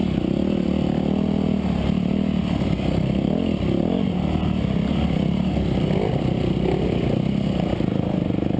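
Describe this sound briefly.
Off-road dirt bike engine heard close up from on the bike, running hard under way with its pitch rising and falling as the throttle opens and closes.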